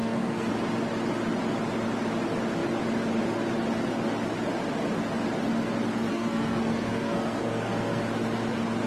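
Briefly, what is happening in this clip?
R160B subway car standing at the platform with its doors open, its roof air-conditioning and onboard equipment running with a steady whir and a low hum.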